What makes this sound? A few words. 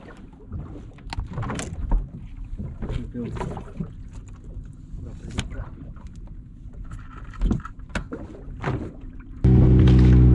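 boat engine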